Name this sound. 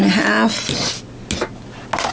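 rotary cutter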